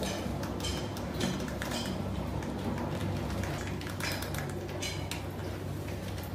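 Rats scrabbling and scurrying: faint, irregular light clicks and scratches of claws on a hard floor and plastic, over a low steady hum.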